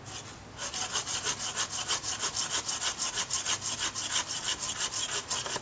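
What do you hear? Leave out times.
Hand saw cutting through a wooden pole in quick back-and-forth strokes.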